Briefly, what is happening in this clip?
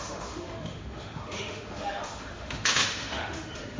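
A fencing bout on a strip: quick footwork and sharp clicks of blade and foot contact.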